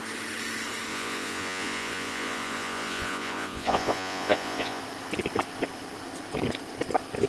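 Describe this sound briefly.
Light clicks and taps of a circuit board and tools being handled on a workbench.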